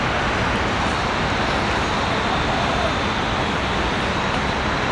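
Steady, even city road-traffic noise with no single vehicle standing out.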